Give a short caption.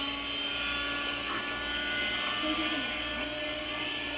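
The two-stroke glow engine of a radio-controlled model helicopter in flight, an O.S. 61 WC in a Kyosho Caliber 60 prototype. It runs as a steady whine of several tones whose pitch wavers slightly as the helicopter manoeuvres.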